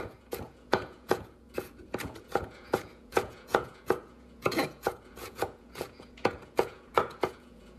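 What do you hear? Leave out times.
Kitchen knife chopping vegetables on a cutting board.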